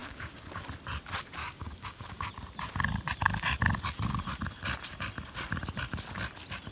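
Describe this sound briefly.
An American Staffordshire Terrier panting over steady footsteps on a dirt track.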